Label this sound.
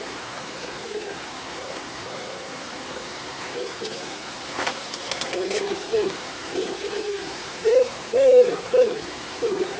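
chicken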